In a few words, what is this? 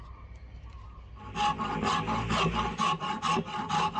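hand file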